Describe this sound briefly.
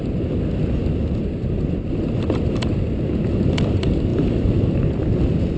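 Wind buffeting the microphone of a camera on a moving mountain bike, mixed with tyre rumble on the snowy trail and occasional sharp clicks from the bike.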